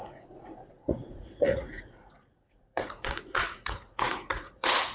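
Roti dough slapped back and forth between the palms to flatten it: a quick run of about eight sharp slaps over two seconds, after two duller thuds about half a second in.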